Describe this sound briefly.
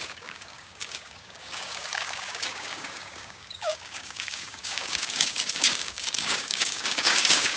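Small waves lapping and trickling over a pebble beach.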